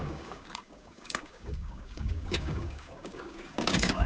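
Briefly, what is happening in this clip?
Handling noise on a small fibreglass boat's deck: irregular knocks and thumps as a large fish just landed is moved about and unhooked, over wind gusting on the microphone.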